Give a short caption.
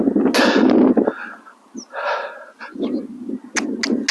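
Footsteps of a horse and its handler walking on a sand-school arena surface: irregular crunching footfalls.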